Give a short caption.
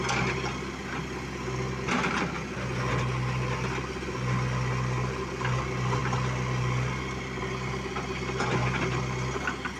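Mahindra tractor's diesel engine running steadily as it pulls a loaded trolley over rough ground. A few sharp knocks sound at intervals through it.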